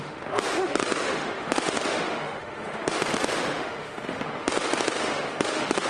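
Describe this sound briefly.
Fireworks display going off.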